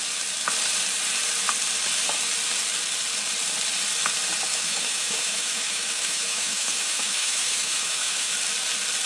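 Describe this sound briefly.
Chicken wings, onion, potato and carrot sautéing in oil in a non-stick frying pan over medium-low heat: a steady sizzle, with a few light scrapes and taps of a wooden spatula stirring.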